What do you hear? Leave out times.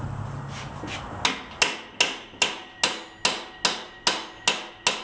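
Hammer striking a screwdriver wedged between the ball joint and the upper A-arm of a 1977 Chevy El Camino, driving it in to break the stuck ball joint free. The sound is metal on metal: a few separate blows.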